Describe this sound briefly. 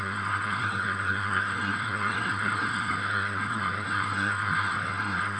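DJI Phantom quadcopter's electric motors and propellers running in flight, heard close up from the camera it carries. It is a steady whine of several tones that waver slightly in pitch as the drone adjusts its motors.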